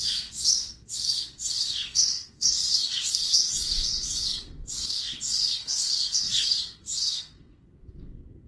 Giassico GO, Italia - Casa Riz
FVG, Italia, 5 April 2013, 18:57